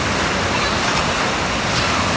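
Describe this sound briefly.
Wave pool surf: a steady rush of artificial waves breaking and washing through shallow water.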